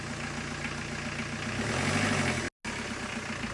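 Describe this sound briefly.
Diesel engine in a 1966 Ford Zephyr Mk3 pickup starting after its glow plugs have been heated.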